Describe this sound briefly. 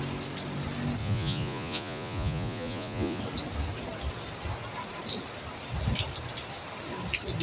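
Steady rain falling, with a constant hiss and many separate drops ticking and splashing on wet surfaces.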